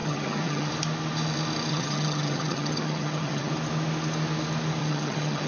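A steady low hum from a small motor, unchanging throughout, over a faint even hiss.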